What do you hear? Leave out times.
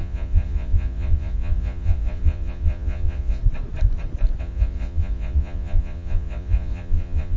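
Spinning reel being cranked steadily to retrieve line, its gearing giving a rapid, even ticking over a low rumble.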